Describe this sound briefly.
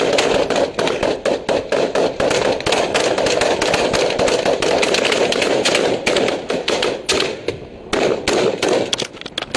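Rapid, sustained gunfire from rifles shooting from a ship's deck.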